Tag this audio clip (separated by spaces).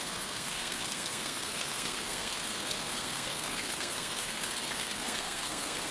crickets drops field-recording insects nature rain